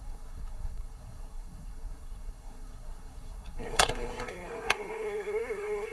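Car horn held on one steady note for about two and a half seconds, sounding at a van pulling out in front, over the low road and engine rumble of a car driving, heard from inside its cabin. Two sharp clicks come near the horn's start.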